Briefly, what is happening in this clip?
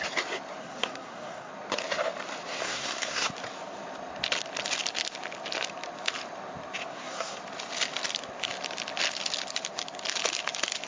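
Cardboard product box and plastic packaging handled by hand: irregular crackling, scraping and small taps.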